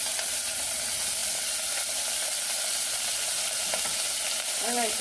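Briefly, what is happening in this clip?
Beef frying in hot canola oil in a pot: a steady sizzle.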